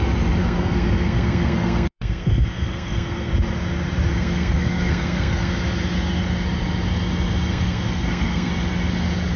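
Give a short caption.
Steady low mechanical hum over a constant outdoor noise.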